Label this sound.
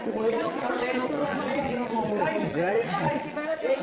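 crowd chatter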